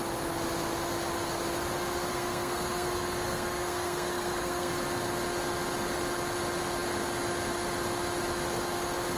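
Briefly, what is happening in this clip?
Brushless electric motor and 9x6 propeller of a Bixler 2 foam RC plane, heard from a camera on the plane over steady wind rush.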